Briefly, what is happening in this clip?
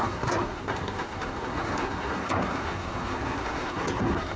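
Rain falling straight onto a Honda N-VAN's roof with no tarp overhead, heard from inside the van.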